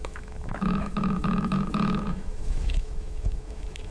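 A short throaty vocal sound from a person about a second in: one low pitched sound broken into four or five quick pulses over about a second and a half.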